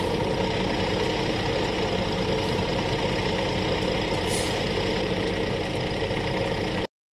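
Heavy diesel semi-truck engine running steadily at low revs with an even, fast firing pulse. It starts abruptly just after the start and cuts off sharply near the end.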